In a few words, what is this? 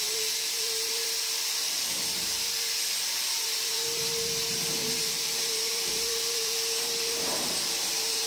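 fogger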